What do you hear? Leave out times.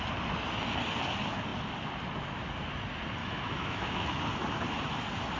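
Steady traffic noise from vehicles passing on a rain-wet road, a continuous tyre hiss.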